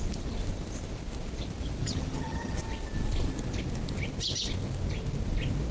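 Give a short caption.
A flock of Eurasian tree sparrows feeding on the ground, giving scattered short chirps.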